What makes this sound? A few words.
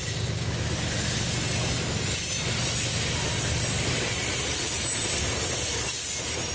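freight train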